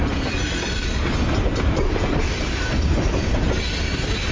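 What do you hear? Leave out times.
Freight cars rolling past close by: steady rumble of steel wheels on rail, with clicks from the rail joints. High-pitched wheel squeal comes and goes as the cars take the curve.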